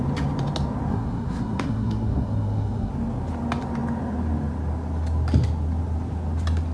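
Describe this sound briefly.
Photocards being shuffled through by hand, the card edges giving light, scattered clicks and taps.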